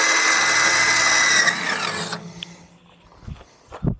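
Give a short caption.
Cordless drill running a small bit through the steel floor of a tractor loader bucket to make a pilot hole.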